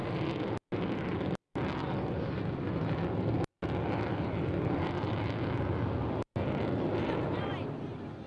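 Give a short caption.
Twin-engine F-14 Tomcat jet fighter passing with afterburners lit: a loud roar that swells in with a falling pitch as it goes by, eases off.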